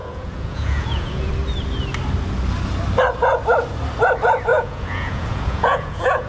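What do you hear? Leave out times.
A dog barking in short quick runs, several times over.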